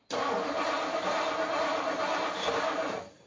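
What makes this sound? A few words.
car engine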